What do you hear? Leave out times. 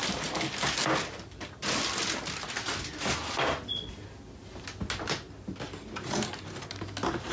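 Packaging rustling and crinkling in a cardboard box as it is unpacked by hand, with scattered sharp clicks and knocks.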